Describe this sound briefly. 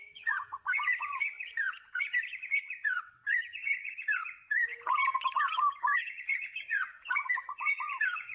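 Yellow-vented bulbuls (trucukan) singing over one another in bubbly, chattering phrases, with quick runs of repeated lower notes between them.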